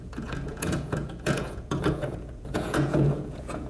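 Plastic ceiling-inlet blade section and its rods being handled on a tabletop: a scatter of light clicks and knocks, the sharpest about one and a half and three seconds in.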